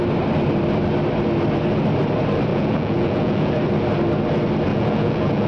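Claas Lexion combine harvester running loud and steady while unloading shelled corn through its unloading auger into a grain cart: a dense machine drone with a steady hum.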